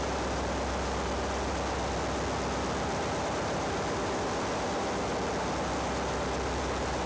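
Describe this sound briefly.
Loud, steady machinery noise of a ship's engine room, a dense even din over a constant low hum.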